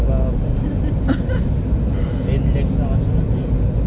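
Steady low rumble of road and engine noise inside a moving car's cabin, with faint snatches of voices over it.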